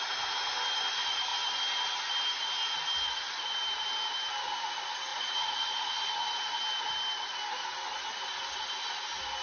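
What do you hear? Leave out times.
Milwaukee cordless portable band saw starting up and cutting steadily through 2-inch black steel pipe, with a high whine over the cutting noise.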